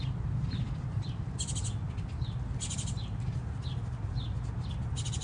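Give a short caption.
Small birds chirping outdoors.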